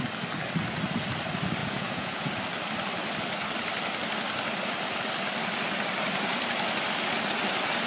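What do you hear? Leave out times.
Water from a solar tubewell's discharge pipe gushing steadily into a concrete basin and irrigation channel.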